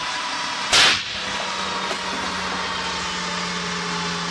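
Pickup truck engine running steadily, with one loud, sharp bang about a second in; the running carries on after it.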